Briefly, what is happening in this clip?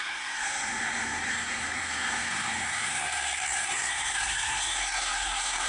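Dremel rotary tool with a cut-off wheel running steadily at low speed.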